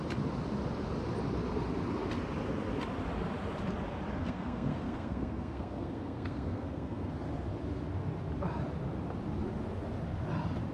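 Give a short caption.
Steady rush of a shallow creek running over sandstone, heard while wading through it.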